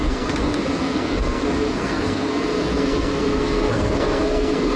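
A steady low machine hum over an even hiss, holding level without a break.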